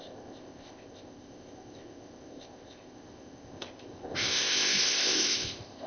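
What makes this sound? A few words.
water tap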